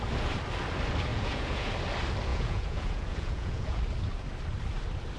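Wind buffeting the microphone over the rush and splash of water along a sailboat's hull, the water noise swelling for a couple of seconds shortly after the start.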